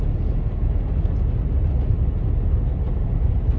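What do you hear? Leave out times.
Inside a moving lorry's cab: a steady low rumble of the engine and tyres on the road.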